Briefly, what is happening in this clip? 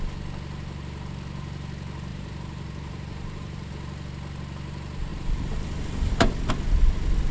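A steady low engine hum, like a car idling in the lot.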